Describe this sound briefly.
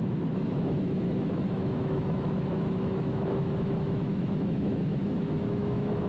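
2006 Suzuki GSX-R1000's inline-four engine running at a steady cruise through a full carbon/titanium Yoshimura exhaust, its pitch holding nearly even with small rises and dips, under a haze of wind noise.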